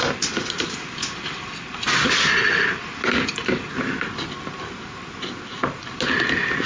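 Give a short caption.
Battery charger clamps and cables being handled and clipped onto battery terminals: faint scattered clicks and rustling.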